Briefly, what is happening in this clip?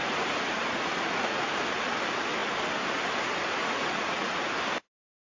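Loud, steady rushing hiss like running water.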